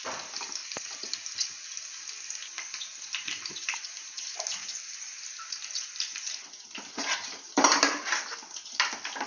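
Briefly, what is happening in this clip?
Chicken pieces stirred in a steel pan.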